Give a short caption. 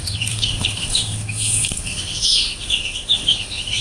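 A flock of young chicks peeping continuously, many short high-pitched cheeps overlapping.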